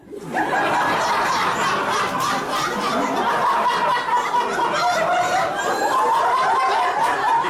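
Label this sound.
audience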